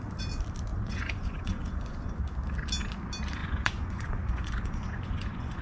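A cat eating, with a run of small crunching clicks and a few brief ringing clinks against its dish.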